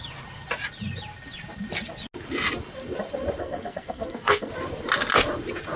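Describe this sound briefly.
Chickens clucking.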